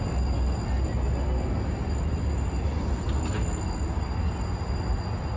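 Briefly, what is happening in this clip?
Outdoor rooftop ambience: an uneven low rumble of wind on the microphone over a steady background hiss, with a faint high whine throughout.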